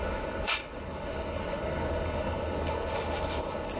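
A Go stone placed on a wooden Go board with one sharp click about a second in, followed near the end by a few faint clicks of stones clinking in the stone bowl, over a low steady hum.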